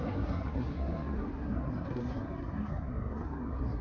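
Steady outdoor background rumble and hiss, deepest at the low end, with no distinct event.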